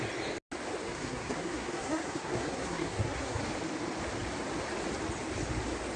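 Steady wash of a river flowing, with a brief total dropout to silence just under half a second in.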